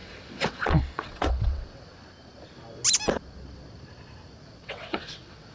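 Sneakers being pulled on and laced on a concrete step: a few short scuffs and knocks, with a brief high squeak about two and a half seconds in.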